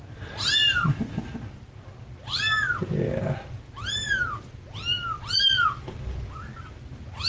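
Young kitten meowing: about six short, high-pitched cries, each rising then falling in pitch. These are the protesting cries of a kitten being lathered with dish soap for a flea bath.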